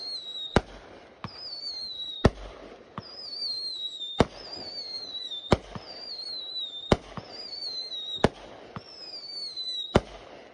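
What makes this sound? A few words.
fireworks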